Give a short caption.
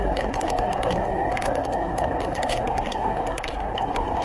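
Muffled underwater rushing heard from inside a GoPro's waterproof housing as it sinks on a fishing line, fading gradually, with scattered sharp clicks.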